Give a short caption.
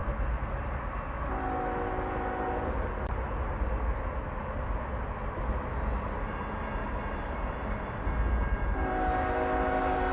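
Horn of an approaching BNSF diesel freight locomotive, a chord of several steady tones, sounded in a series of blasts; the last three go long, short, long. A steady low rumble of the oncoming train runs underneath.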